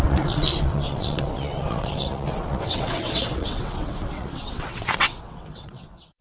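Outdoor ambience: birds chirping now and then over a low rumble. The sound drops away to near silence about six seconds in, then returns.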